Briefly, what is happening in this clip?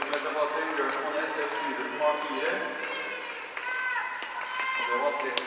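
Speech, quieter than the commentary around it, in stretches with pauses between, and scattered sharp clicks throughout.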